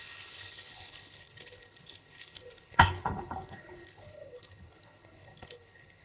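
Palappam batter hissing faintly in a hot nonstick pan as the pan is swirled, fading away, then one sharp metal clank about two and a half seconds in as the pan comes down on the gas stove's grate, ringing briefly. A few faint ticks follow.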